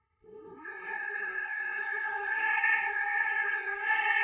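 A cat's long, drawn-out meow: it rises in pitch about half a second in, then holds one steady note with a slight wobble near the end.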